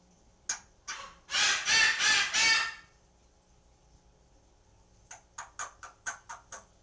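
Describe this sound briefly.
A Timneh African grey parrot and a green-winged macaw calling: four groups of loud, harsh squawks, some with clear whistled tones mixed in.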